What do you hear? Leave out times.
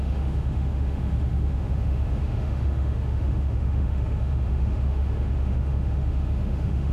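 Helicopter in cruising flight heard from inside the cabin: a loud, steady drone of engine and rotors, heaviest at the low end, with several steady tones above it.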